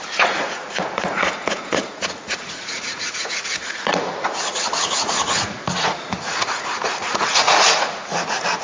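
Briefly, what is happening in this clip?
Bronze wool scrubbed back and forth over a soft white plastic sharpening-stone tray, rubbing off the last Sharpie marks: a dry, scratchy rubbing in many quick short strokes.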